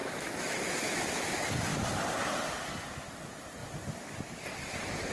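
Small Mediterranean waves breaking and washing up a sandy beach, swelling loudest about one and a half seconds in and building again near the end, with wind buffeting the microphone.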